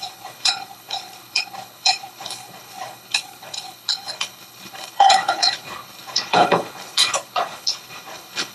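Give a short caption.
Egg and chive omelette frying in hot sesame oil in a stainless steel wok: scattered crackles and pops of spitting oil.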